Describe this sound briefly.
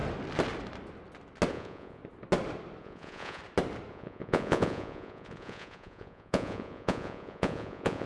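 Aerial fireworks bursting in quick succession.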